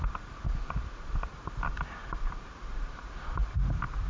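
Footsteps on a concrete floor with the knocks and rustle of a body-worn camera being jostled: irregular light knocks two or three a second, with a heavier thump a little before the end.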